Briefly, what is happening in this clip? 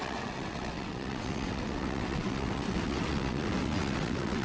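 Indian Railways WAP-7 electric locomotive at speed.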